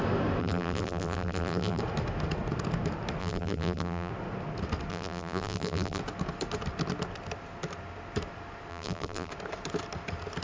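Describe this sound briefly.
Typing on a computer keyboard: irregular runs of keystrokes with short pauses between words and phrases.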